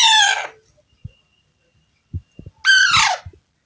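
Young Alexandrine parakeet giving two short, harsh squawks that fall in pitch, one at the very start and one about three seconds in, while it is being hand-fed a biscuit. A few faint soft taps come between the calls.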